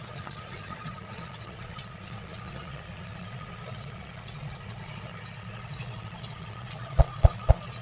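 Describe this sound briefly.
John Deere tractor's diesel engine running steadily as it pulls a rotavator through the field, with a thin steady whine above the engine hum.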